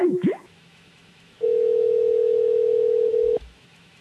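Telephone ringback tone: one steady ring about two seconds long, starting about one and a half seconds in and cutting off cleanly, the sign that the dialled line is ringing at the other end. Just before it, right at the start, comes a brief burst of sliding, warbling tones.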